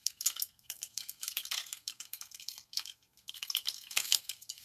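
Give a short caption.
Small tablet circuit boards, flex ribbon cables and plastic parts clicking, clattering and rustling as they are handled and dropped onto a pile on a tile floor. The sounds come in irregular bursts.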